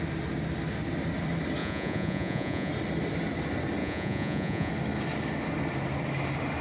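Oil Creek & Titusville Alco diesel locomotive passing close by, its engine running with a steady low hum over the noise of the moving train.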